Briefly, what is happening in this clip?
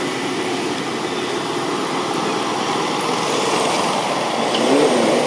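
Steady background engine noise, like a distant motor vehicle or aircraft, with no clear events.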